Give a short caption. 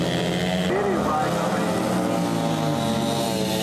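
Several dirt bike engines racing, their pitch rising and falling as the riders rev and shift.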